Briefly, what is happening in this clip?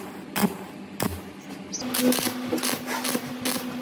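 Sheet-steel tray fabrication.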